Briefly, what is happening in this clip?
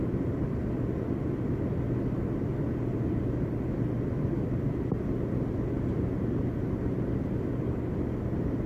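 Steady white noise, low and rushing.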